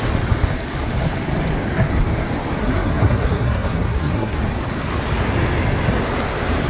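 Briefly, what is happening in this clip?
Wind rushing over the microphone of a bicycle-mounted camera while riding, a steady low rumble with tyre noise from the wet paved path.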